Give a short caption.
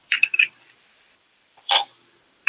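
Small plastic clicks and taps of microcentrifuge tubes being handled and seated in the rotor of a benchtop microcentrifuge.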